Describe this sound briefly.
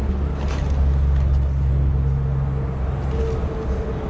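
Low, steady engine rumble with a hum that shifts in pitch now and then, like a motor vehicle running close by.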